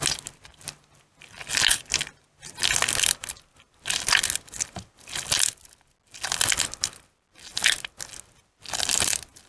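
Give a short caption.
Soaked, mushy bar soap squeezed and crumbled by hand over a tub of soapy water.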